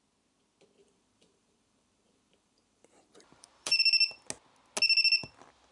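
Battery spot welder at work: its buzzer gives a high-pitched beep about half a second long as the probes touch the tab, then the weld pulse fires with a sharp snap, twice, with a third beep starting at the end, while nickel tabs are welded onto the new batteries on the cluster's circuit board.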